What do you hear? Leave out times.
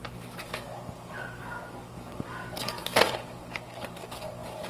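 Brown paper bag crinkling and crackling as a cat moves about under it and a hand handles the bag. Irregular crackles.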